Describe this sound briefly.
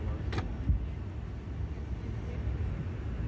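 Steady low rumble of a Boeing 717-200's passenger cabin, with a few sharp clicks and one thump from the overhead passenger service unit being handled.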